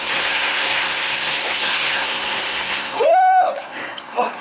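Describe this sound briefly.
Buckets of ice water poured over two people.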